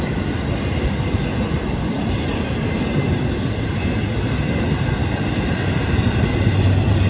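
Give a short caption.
Florida East Coast Railway intermodal freight train's double-stack container well cars rolling past on the rails: a loud, steady rumble of steel wheels on rail, with faint high-pitched ringing tones above it.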